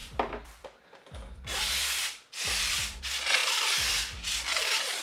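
Wiping and scrubbing out an egg container: about four rubbing strokes, each roughly a second long.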